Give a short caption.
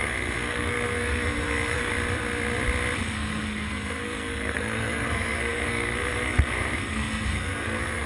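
Honda XR 250 Tornado's single-cylinder four-stroke engine accelerating hard under load. Its pitch climbs and drops back at each gear change, several times over, and a few sharp knocks come through.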